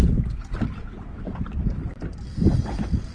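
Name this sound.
wind and waves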